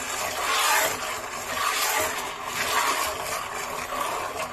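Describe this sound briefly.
Goat being milked by hand into a galvanized metal pail: jets of milk squirt into the pail again and again, in an uneven rhythm, with each pull of the teats.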